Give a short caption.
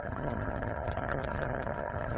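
Steady road and traffic noise heard from a moving bicycle.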